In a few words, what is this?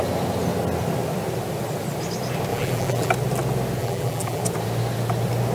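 squirrel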